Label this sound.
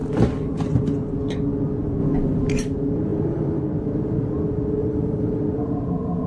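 footsteps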